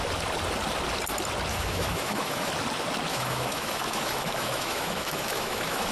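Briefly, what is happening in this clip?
Sea waves washing on a shore: a steady rush of surf that swells gently.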